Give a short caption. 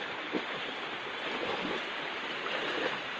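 Shallow stream water running, with sloshing and light splashes as people wade and drag a fishing net through it.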